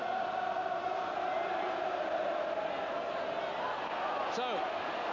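Football crowd singing and chanting in celebration of a goal: a steady mass of voices holding a sustained note.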